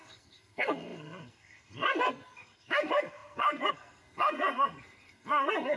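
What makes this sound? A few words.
dog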